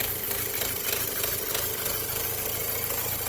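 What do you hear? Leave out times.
The 2.0-litre turbocharged four-cylinder of a Mk5 Golf GTI idling steadily, with a regular light ticking. The owner puts the ticking down to a timing issue: the tensioner pin keeps hitting against a neighbouring part.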